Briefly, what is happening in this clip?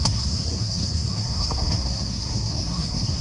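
Steady high-pitched insect chorus, a constant buzz over a low rumble.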